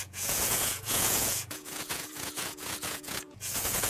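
600-grit wet-or-dry paper lubricated with WD-40 being rubbed by hand over the cast-iron deck of a Ford 302 V8 block, cleaning old gasket material out of the machining grooves. It starts with long back-and-forth strokes. From about two seconds in come quicker, shorter strokes at about four a second, then one more long stroke near the end.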